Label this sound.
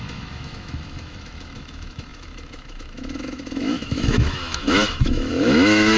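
dirt bike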